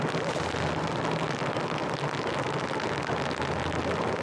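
Steady outdoor background noise, densely scattered with small sharp ticks and crackles, over a faint low steady hum.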